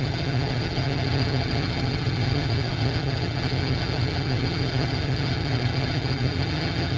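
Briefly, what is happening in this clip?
Off-road race car's engine idling steadily with a constant low hum while the car sits stopped.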